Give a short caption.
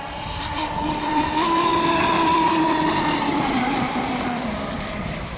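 Electric RC speedboat on 12S LiPo power running out on the water in two passes. On the first, its motor whine climbs in steps as the throttle opens.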